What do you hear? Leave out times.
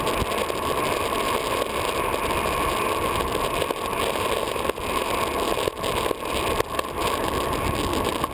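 Downhill longboard rolling fast on asphalt: steady roar of the urethane wheels on the road mixed with wind buffeting the board-mounted action camera, with a few brief knocks as the board crosses cracks and seams.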